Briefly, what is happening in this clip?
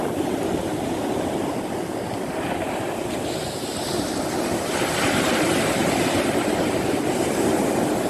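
Sea surf washing onto a beach.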